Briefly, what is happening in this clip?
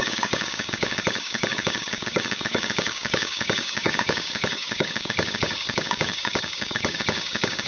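HM-01 miniature hit-and-miss model engine being pull-started by a cord on its flywheel.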